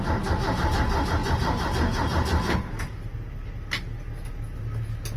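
1967 Ford F250's inline-six engine cranking on its starter in an even rhythmic chug for nearly three seconds, then stopping. It does not fire: fuel has not yet reached it from a temporary gas tank.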